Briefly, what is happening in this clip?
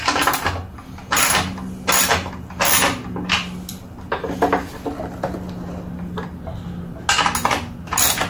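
Delta 10-inch compound miter saw's head being worked up and down on its pivot by hand, giving an irregular run of metal-and-plastic clunks, clicks and rattles from the arm, pivot and blade guard. The pivot tension is being set so the arm has no excess play but still moves freely.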